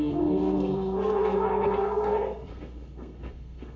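A person gargling aloud, voicing one steady pitch through a mouthful of liquid for about two and a half seconds before stopping.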